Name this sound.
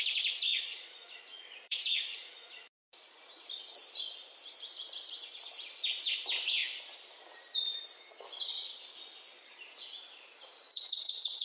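bird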